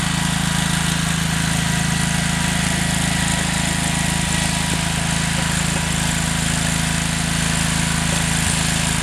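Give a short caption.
Engine of a 1978 Wheel Horse C-101 garden tractor running steadily under load while the tractor pushes wet snow with its front plow blade.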